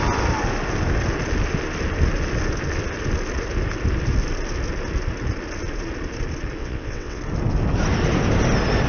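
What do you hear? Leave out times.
Electric scooter ride with heavy wind noise on the microphone and tyre rumble.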